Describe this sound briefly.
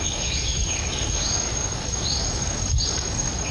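Outdoor nature ambience.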